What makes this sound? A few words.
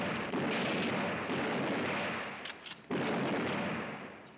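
gunfire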